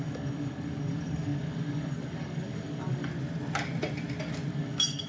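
Chicken pieces cooking in a steel pot on the stove, a faint sizzle under a steady low hum, with one sharp clink of a metal spoon about three and a half seconds in.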